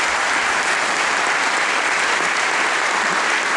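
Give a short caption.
Audience applauding.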